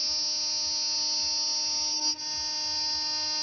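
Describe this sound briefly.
A 2.2 kW, 24,000 rpm CNC router spindle with an end mill milling a pocket in 20 mm aluminium plate: a steady high whine over the cutting noise.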